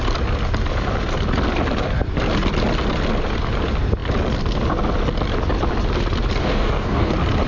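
Wind rushing over the camera microphone at speed, over the rumble of knobby tyres on dirt and roots and a steady rattle from the full-suspension mountain bike as it runs fast downhill.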